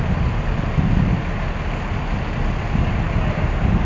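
Diesel engine of a large intercity coach running with a steady low rumble, swelling slightly about a second in and again near the end.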